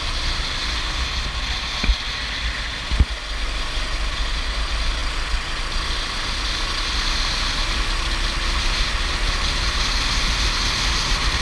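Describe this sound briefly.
Go-kart engine running continuously at speed with a strong deep rumble underneath, the pitch dipping and rising now and then.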